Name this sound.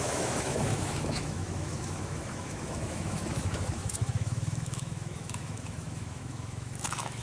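river water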